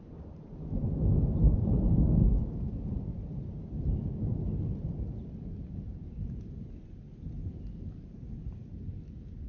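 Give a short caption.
Thunder rumbling over steady rain.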